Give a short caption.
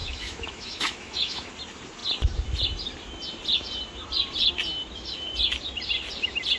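Small birds chirping repeatedly and steadily, with a low rumble coming and going.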